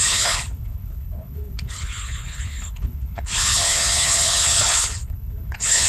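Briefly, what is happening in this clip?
Small electric motors and gearboxes of a Huina 1554 radio-controlled toy bulldozer whining in repeated short runs, the pitch rising and falling as the tracks and blade are driven from the remote, with brief pauses between runs.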